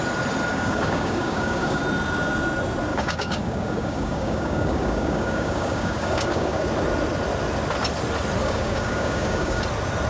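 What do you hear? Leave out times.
2009 John Deere 9230 four-wheel-drive tractor's 9.0 L diesel engine running steadily as the tractor is shown around the yard.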